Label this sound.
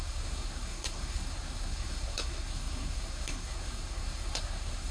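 remote control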